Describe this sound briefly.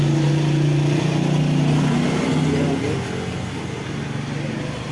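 A motor vehicle passes by.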